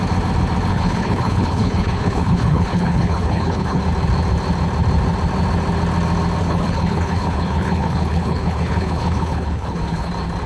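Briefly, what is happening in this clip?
1998 Mack CH60 truck's diesel engine running steadily while it powers the hydraulic hoist that raises its aluminum grain dump body.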